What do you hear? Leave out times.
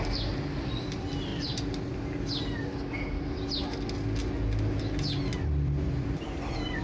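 Calico kitten mewing over and over.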